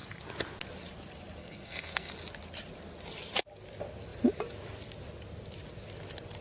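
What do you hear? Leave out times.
Light rustling and small crackles of dry grass and leaves as plant shoots are picked by hand, with scattered faint clicks.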